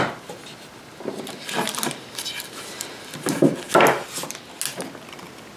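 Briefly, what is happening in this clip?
Scattered knocks, taps and clicks of clamps and strips of wood being handled and set in place on an oak tabletop.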